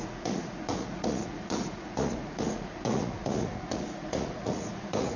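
Pen strokes on an interactive whiteboard screen as lines are drawn: a light scratch-and-tap repeated about two to three times a second.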